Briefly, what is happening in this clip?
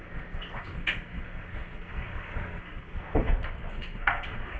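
Bathwater sloshing in a full tub as someone wades and moves about in it, with a few sudden splashes or knocks.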